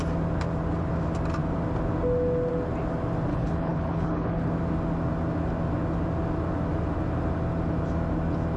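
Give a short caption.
Steady cabin drone of a Boeing 737-800 with its CFM56 engines running, heard from a forward seat: an even rush of noise under a constant low hum.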